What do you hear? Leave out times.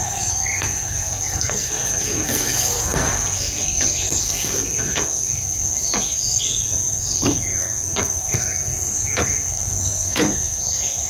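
Crickets chirping steadily in the background, with a few faint scattered clicks and taps as rubber beading is pressed by hand onto the metal rim of a three-wheeler's rear window opening.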